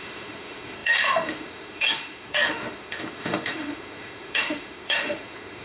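Steel spoon scraping and clanking against a metal pot, about seven strokes, as chicken pieces are stirred into the frying masala, with a steady frying sizzle underneath.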